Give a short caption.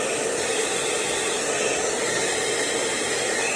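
Handheld hair dryer running steadily, a constant rushing blow with a low hum, as it is worked through the hair to dry it.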